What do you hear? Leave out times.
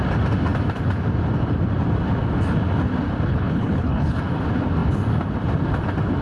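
Train in motion heard from on board a passenger train hauled by a 060-DA diesel-electric locomotive: a loud, steady rumble of wheels on track with some clicks over the rails.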